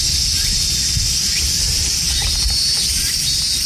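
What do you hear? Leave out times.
A steady, high-pitched chorus of insects.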